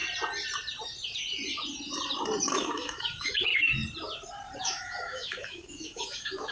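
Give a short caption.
Birds chirping and calling in the background: many short, high calls throughout, with a few louder calls scattered through.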